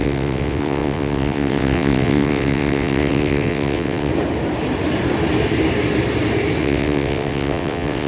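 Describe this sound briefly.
A class 41 (060-EA) electric locomotive and its passenger coaches rolling past at close range, a loud steady rumble of wheels on rail.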